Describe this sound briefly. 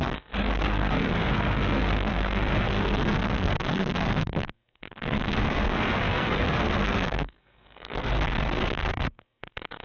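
Loud, steady hiss of static from an analog FPV video link's audio channel, broken by several sudden brief dropouts.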